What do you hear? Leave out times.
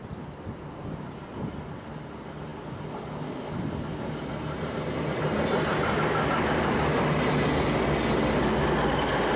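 V/Line VLocity diesel multiple unit passing close along the platform: a steady diesel engine drone with wheel and rail noise.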